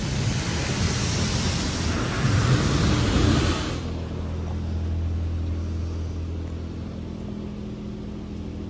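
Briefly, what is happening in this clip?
Overhead high-pressure water jets of a Wash World Razor automatic car wash spraying onto the truck.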